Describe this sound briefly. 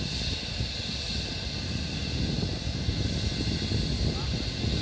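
Marine One presidential helicopter running on the ground, its turbine engines giving a steady high whine.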